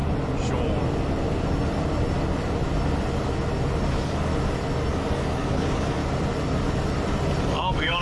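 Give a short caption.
Heavy truck cab at highway cruise: the diesel engine and tyre and road noise drone steadily, with a strong low hum.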